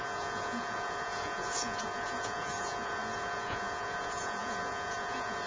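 Steady background noise with a constant hum and a faint murmur of voices underneath.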